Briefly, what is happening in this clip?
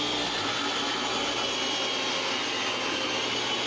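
DeWalt DWE7491 table saw running steadily while ripping a hard maple board into strips: an even whine whose pitch wavers slightly.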